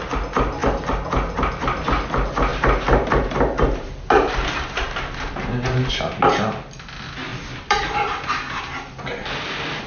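Chef's knife mincing garlic on a wooden cutting board: a fast run of chopping strokes, then a few single louder knocks of the knife on the board.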